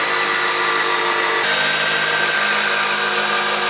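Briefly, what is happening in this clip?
Jigsaw cutting lengthwise along the grain of a pine siding board, running steadily.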